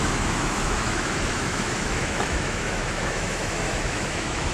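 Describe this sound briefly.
Small mountain stream rushing steadily over little cascades, with some wind rumble on the microphone at times.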